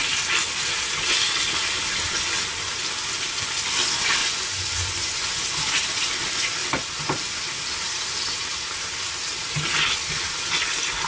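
Monkfish pieces and garlic sizzling steadily in hot olive oil in a stainless steel frying pan, with a few sharp clicks of tongs against the pan as the pieces are turned.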